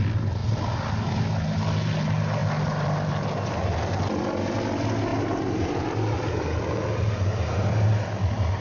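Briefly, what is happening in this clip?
AH-64 Apache attack helicopter in flight, its main rotor and twin turboshaft engines running loud and steady.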